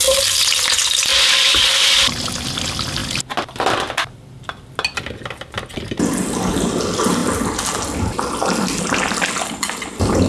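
Kitchen food-preparation sounds in quick cuts: a knife slicing ginger on a wooden board, a loud hiss of running tap water for about two seconds, then scattered clicks and clatter of food being handled.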